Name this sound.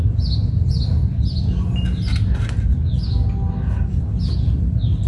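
bird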